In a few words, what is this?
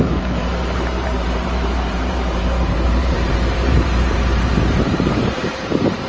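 motor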